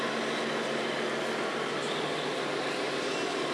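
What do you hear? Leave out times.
Radio-controlled scale model forklift running.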